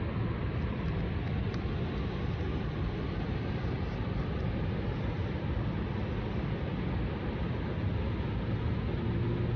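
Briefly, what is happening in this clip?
Shortwave radio's speaker giving out steady static hiss, with no voice coming through: the broadcast signal has faded into the noise.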